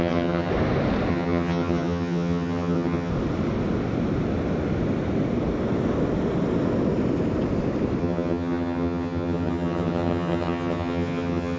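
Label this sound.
ocean surf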